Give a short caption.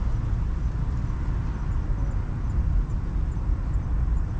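Outdoor riverside ambience: a steady low rumble and hiss.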